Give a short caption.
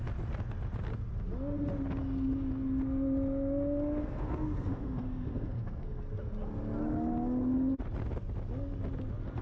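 Porsche 718 Cayman GT4's flat-six with a modified exhaust, heard from inside the cabin under hard track driving. The engine revs climb and fall repeatedly as it is driven through the gears, over a steady low tyre and road rumble.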